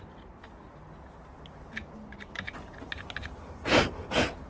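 Small screwdriver tip scraping and ticking against the plastic housing of a string-trimmer speed-feed head as dirt is picked out of it: light, irregular clicks. Two short, louder rushes of noise come close together near the end.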